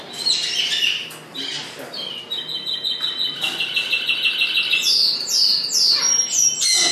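Male Spanish Timbrado canary singing. Scattered chirps give way about two and a half seconds in to a fast, even trill, then a run of falling whistled notes, and near the end a louder rapid trill.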